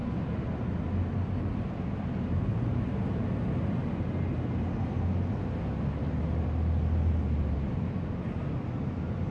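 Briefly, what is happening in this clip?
Steady low hum of heavy truck engines running, over the continuous noise of city street traffic.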